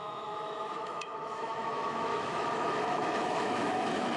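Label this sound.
locomotive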